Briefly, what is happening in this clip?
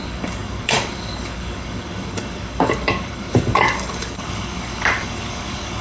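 Chicken pieces frying under the lid of a stainless steel pan: a faint steady sizzle with a handful of sharp pops.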